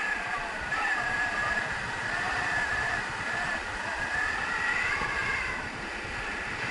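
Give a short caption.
Wind rushing over the camera microphone in paraglider flight, steady throughout, with a high whistle that wavers up and down in pitch.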